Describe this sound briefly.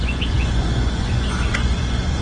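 Birds chirping: a quick run of short chirps.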